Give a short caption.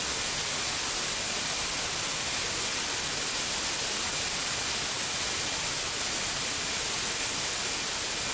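Loud, steady static hiss that never changes, strongest in the high pitches.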